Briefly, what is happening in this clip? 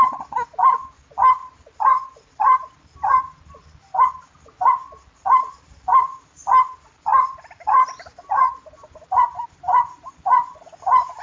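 White-breasted waterhen calling.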